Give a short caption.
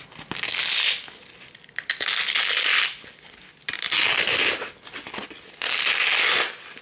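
Wide black hook-and-loop (Velcro) tape being pulled apart by hand from the side, again and again.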